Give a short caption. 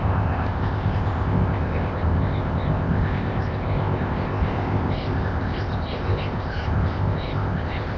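Outdoor ambience: a steady low rumble.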